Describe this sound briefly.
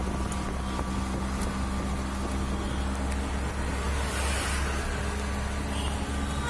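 Auto-rickshaw engine running under way, a loud steady low drone with road and wind noise through the open sides.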